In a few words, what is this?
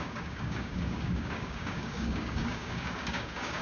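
rain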